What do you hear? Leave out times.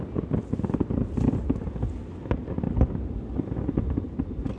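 Fireworks bursting in a rapid barrage.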